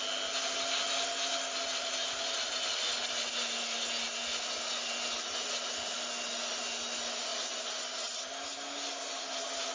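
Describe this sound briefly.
A grinder running continuously against steel, cleaning rust and scale back to bare metal to prepare it for welding. Its steady whine wavers slightly.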